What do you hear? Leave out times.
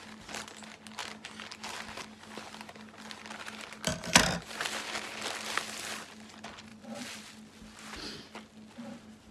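Packaging of a posted parcel being cut and unwrapped by hand.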